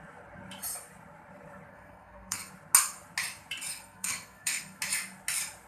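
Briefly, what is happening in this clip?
Hot cooking oil in an aluminium wok crackling and spitting.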